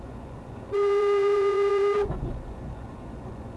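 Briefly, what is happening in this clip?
Car horn: a brief toot.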